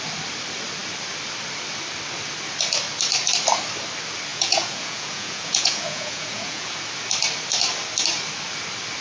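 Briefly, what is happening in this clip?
Computer mouse clicking: about a dozen short, sharp clicks spread irregularly.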